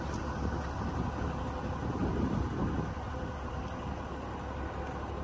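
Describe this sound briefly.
Steady outdoor traffic ambience on an airport terminal forecourt: a low rumble of running and idling vehicles with a faint steady hum.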